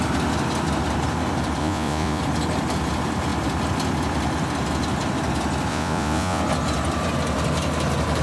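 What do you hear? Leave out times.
John Deere combine harvester running, its diesel engine holding a steady low drone at idle.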